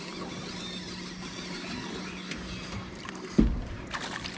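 Boat motor idling steadily with a low, even tone, then a sudden heavy thump about three and a half seconds in followed by a few light knocks.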